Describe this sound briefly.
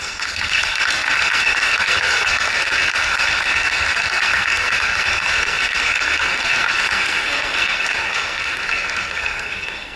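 A gymnasium crowd applauding, many hands clapping.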